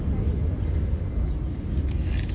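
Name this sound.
ambient rumble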